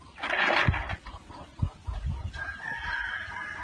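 A rooster crowing faintly, its long held call filling the second half, with a harsher burst about half a second in and a couple of dull low thuds.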